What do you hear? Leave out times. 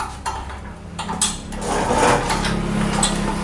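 Irregular metallic clinks, knocks and scrapes of hand tools and loosened engine parts being worked in a car's engine bay while the engine is being stripped for removal.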